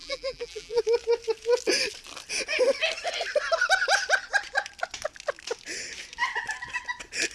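A person laughing hard in a quick run of repeated 'ha's, the pitch climbing higher around the middle, then breathy, weaker laughter near the end.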